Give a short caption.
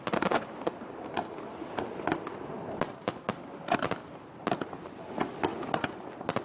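Fireworks display.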